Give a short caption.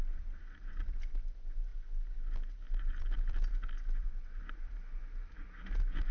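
Mountain bike running fast down a dirt trail, heard from a helmet-mounted camera: heavy wind buffeting on the microphone, tyres on loose dirt with a hiss that swells and fades with speed, and scattered rattles and knocks as the bike goes over bumps.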